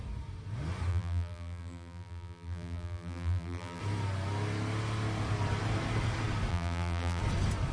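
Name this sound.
car engine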